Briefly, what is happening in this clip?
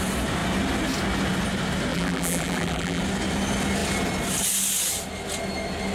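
BNSF EMD SD70ACe diesel locomotives rumble past close by with a steady engine drone.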